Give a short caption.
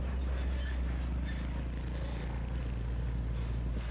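Heavy trucks' diesel engines running close by as they pass on the road.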